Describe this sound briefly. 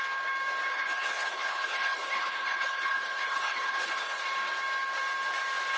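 Steel-wheeled coal hopper cars of a unit coal train rolling past close by: a steady rush of wheel-on-rail noise, with a steady high ringing tone held over it.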